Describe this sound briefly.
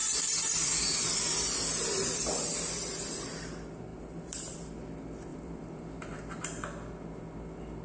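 Electric micromotor handpiece with a bur grinding acrylic while finishing a dental retainer.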